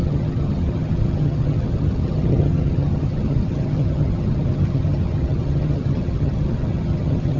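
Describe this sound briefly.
Steady low road and engine rumble inside a moving vehicle's cabin at highway speed.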